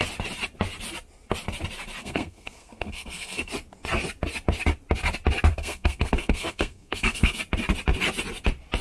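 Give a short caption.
Chalk writing on a blackboard: quick runs of tapping and scratching strokes.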